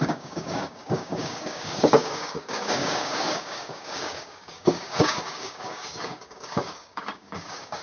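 Irregular knocks and clicks with stretches of rustling, loudest about two to three and a half seconds in: things being handled.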